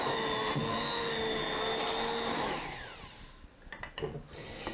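Bamix stick blender running at high speed in a glass coffee jar, a steady motor whine. About two and a half seconds in it is switched off and winds down, falling in pitch, followed by a few light knocks.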